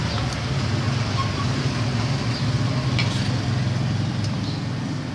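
A steady low hum, with a few light taps of a kitchen knife chopping spring onions on a wooden chopping block; one sharper click comes about three seconds in.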